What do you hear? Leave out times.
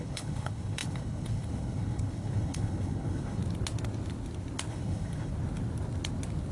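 Wood fire burning in a traditional juniper-oil kiln, crackling with sharp irregular pops over a low steady rumble.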